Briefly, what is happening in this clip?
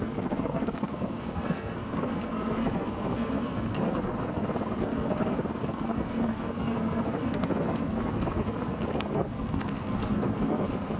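Wind buffeting an action camera's microphone on a bicycle riding a dirt trail at about 20–25 km/h, mixed with the tyres rolling on the dirt and the bike clattering over small bumps. Steady and loud throughout.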